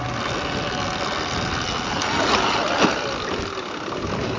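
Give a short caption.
Riding noise from a Surron Light Bee X electric dirt bike on a rough trail: a steady rushing of tyres and wind with scattered knocks and rattles.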